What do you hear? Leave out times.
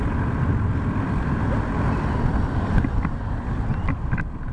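Wind rushing over a bike-mounted camera's microphone while riding in traffic, mixed with steady road noise.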